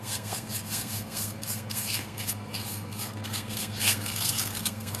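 Stiff paintbrush scrubbing black craft paint into the cracks of carved styrofoam: a run of short, soft, scratchy strokes, several a second, over a low steady hum.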